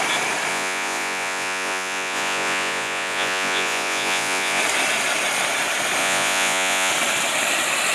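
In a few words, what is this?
floodwater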